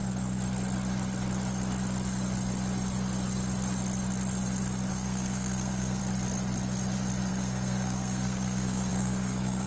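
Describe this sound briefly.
Construction machinery engine running steadily with a constant low drone.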